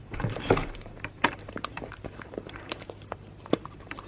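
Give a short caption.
Handling noise as headphones are picked up and put on.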